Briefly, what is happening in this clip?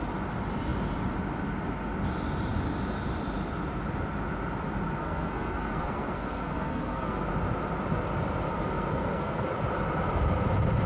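A JR Hokkaido electric train approaching the station.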